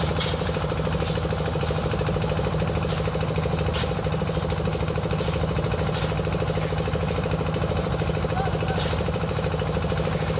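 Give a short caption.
Engine of a portable concrete mixer running steadily with a knocking beat, with occasional sharp clicks over it.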